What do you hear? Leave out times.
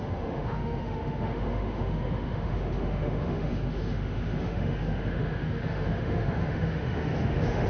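Electric metro train pulling away from a station, heard from inside the carriage.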